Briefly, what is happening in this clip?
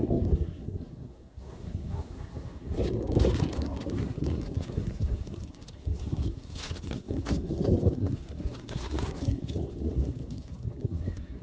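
Wind buffeting the microphone: an uneven low rumble that rises and falls in gusts, with faint voices underneath.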